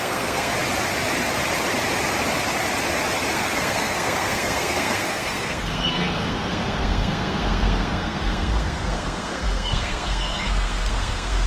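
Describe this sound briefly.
Rushing water of a mountain creek, a steady hiss.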